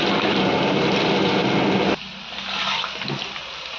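Moong dal vadas deep-frying in hot oil in an iron kadhai: a loud, steady sizzle over a low hum that cuts off abruptly about halfway through, leaving a much quieter crackle of frying oil.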